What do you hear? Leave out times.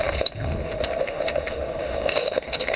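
Mountain bike ridden fast on a dirt trail, heard from a camera mounted on the bike: a steady rush of wind and knobby tyres rolling over dirt, with constant rattles and knocks as the bike jolts over bumps.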